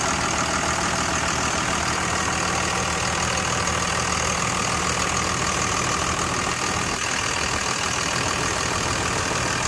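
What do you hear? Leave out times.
A Dodge Ram's 5.9-litre Cummins 24-valve inline-six turbo diesel idling steadily with the hood open.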